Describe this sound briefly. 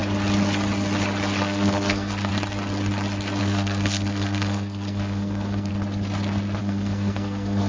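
Short-circuit arc on an overhead power line at a utility pole, buzzing with a steady low hum under continuous crackling.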